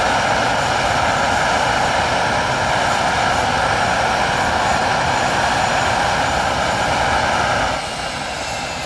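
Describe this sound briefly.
English Electric Lightning's twin Rolls-Royce Avon turbojets in a ground run.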